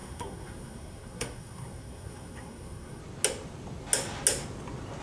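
Rear drum brake self-adjuster star wheel on a 1995 Pontiac Grand Am being turned with a screwdriver, the adjuster lever clicking over its teeth: several sharp clicks at irregular intervals, the loudest in the second half. The adjuster ratchets only one way, the way that spreads the shoes out.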